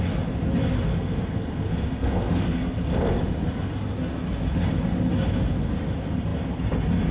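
A steady low rumbling noise, swelling briefly about three seconds in and again near the end.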